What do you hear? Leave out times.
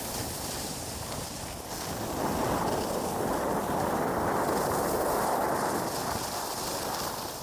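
Wind rushing over the microphone of a camera carried by a downhill skier, mixed with the hiss of skis sliding on packed snow.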